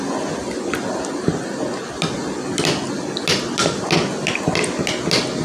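Metal spoon clinking against a glass bowl while stirring gelatin into water. Sharp, irregular ticks start about two seconds in, come roughly twice a second and grow more frequent near the end.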